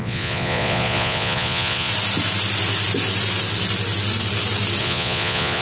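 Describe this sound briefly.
Dosa batter sizzling on a hot nonstick tawa as it is ladled on and spread in circles.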